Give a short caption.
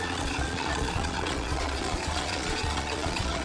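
Wire whisk beating egg batter in a stainless steel bowl, its wires rapidly clicking and scraping against the metal sides.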